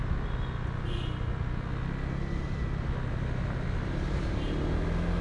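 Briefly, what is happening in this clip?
Motor scooter's engine running steadily while riding, over a low rumble of wind and road noise.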